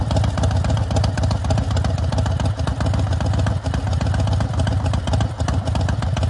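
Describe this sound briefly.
Carbureted 117 cubic inch S&S V-twin of a Big Dog K9 chopper, breathing through a SuperTrapp exhaust, idling steadily with an even low rumble.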